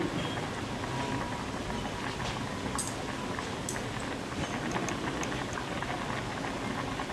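Fish stew boiling in a clay pot: faint, steady bubbling with a few small pops.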